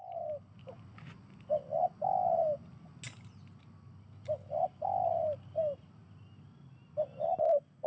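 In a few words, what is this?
bird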